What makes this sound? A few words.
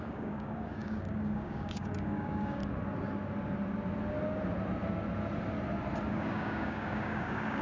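motorcycle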